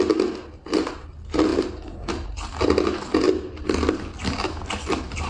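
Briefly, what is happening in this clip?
A person biting and chewing hard ice chunks: a quick, continuous series of sharp, loud crunches as the ice cracks between the teeth.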